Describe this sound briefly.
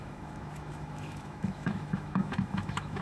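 Cast net being hauled in over pavement.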